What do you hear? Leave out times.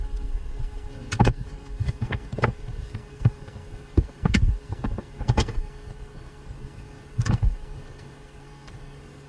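Wooden battens knocking and clattering against each other and the workbench as a frame is assembled by hand: about nine irregular knocks.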